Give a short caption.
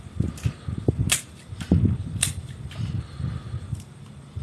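Blue crab shells cracking and snapping as the raw crabs are cleaned with a knife: irregular sharp clicks and cracks, with a few duller knocks.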